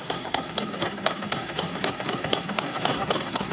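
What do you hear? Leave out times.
Quarter-scale live-steam model logging donkey running.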